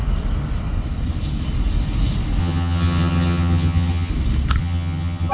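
A moving freight train: a steady low rumble of rolling wagons with faint high squealing tones from the wheels. A click comes near the end, then a louder high steady tone begins.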